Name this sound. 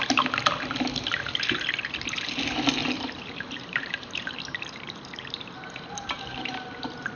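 juice pouring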